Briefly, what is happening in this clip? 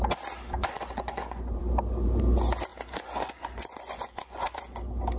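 Plastic toy ambulance being handled: repeated small plastic clicks and rattles as its doors and rear hatch are worked and a little plastic stretcher is pulled out, with fingers rubbing the body and low handling rumble.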